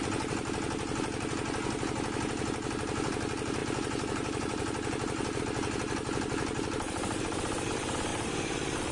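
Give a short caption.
Single-cylinder 8 hp diesel engine of a water pump set, running steadily at idle.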